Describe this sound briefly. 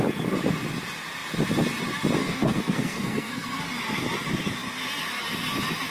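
Motorboat running at speed, its engine under wind buffeting the microphone in irregular gusts.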